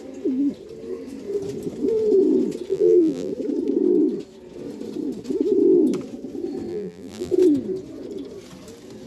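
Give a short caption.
Male rafeño domestic pigeon cooing repeatedly in breeding display.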